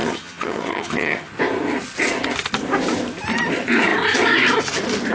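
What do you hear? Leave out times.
Three-week-old poodle puppies at play, growling, whimpering and squealing over one another almost without pause, with many small clicks and knocks mixed in.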